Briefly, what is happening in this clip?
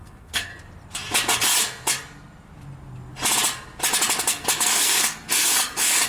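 Power impact driver hammering in short on-off bursts as it runs a nut onto an eye bolt through a wooden gate post.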